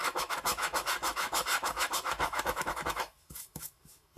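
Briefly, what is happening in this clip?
A coin scratching the scratch-off coating from a paper lottery scratchcard, in three long stretches of quick back-and-forth strokes separated by short pauses.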